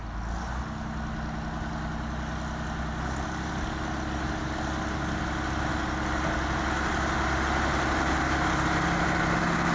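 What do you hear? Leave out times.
Small diesel shunting locomotive hauling coaches.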